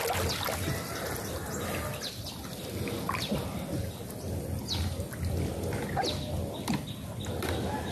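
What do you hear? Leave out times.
Shallow water sloshing and trickling with scattered splashes.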